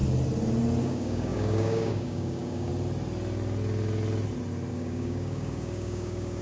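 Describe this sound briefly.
Turbocharged LS V8 in a GMC Sierra pickup running at full throttle under load on a chassis dyno, its note climbing in steps.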